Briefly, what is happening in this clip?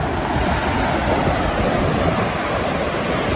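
Ocean surf breaking and churning against a rocky cliff cove, a steady rushing wash, with wind buffeting the microphone.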